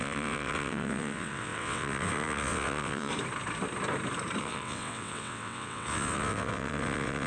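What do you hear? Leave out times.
JCB backhoe loader's diesel engine running, its note shifting as the machine moves and works, with several sharp knocks and clanks along the way.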